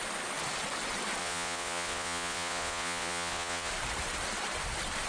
West Dart River, Wistman's Wood
Recorded in 2012, this is the sound of water flowing along the West Dart River, just west of Wistman's Wood in Devon. Mostly the sound of water but also insects. Recorded on a Zoom H2n